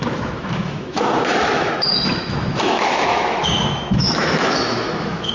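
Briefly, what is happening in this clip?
Squash rally: the ball cracking off rackets and walls again and again, echoing around the court, with players' shoes squeaking on the wooden floor.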